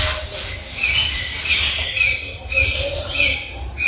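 Water jet from a hand-pump pressure sprayer hissing faintly onto the soil of a potted succulent, stopping about two seconds in. A small bird chirps over it, a short high note about every half second.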